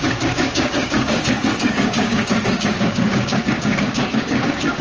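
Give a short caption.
A four-engine piston bomber, a B-17 Flying Fortress, passing low overhead.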